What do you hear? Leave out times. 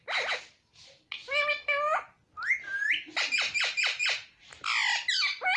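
Indian ringneck parakeet making sounds.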